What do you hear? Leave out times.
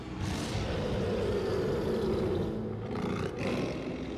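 Lion roaring: two long, rough roars.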